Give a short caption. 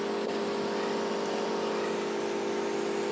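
Hot-air rework gun blowing over the laptop motherboard to heat a replacement MOSFET into place.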